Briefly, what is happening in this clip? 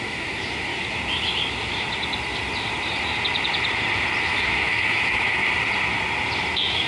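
Outdoor ambience at a watering hole: scattered short bird chirps and calls over a steady background hiss and faint low hum.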